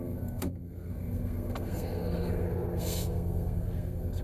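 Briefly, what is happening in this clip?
Sharp clicks and knocks of a helicopter's side panel and latches being handled, over a steady mechanical hum.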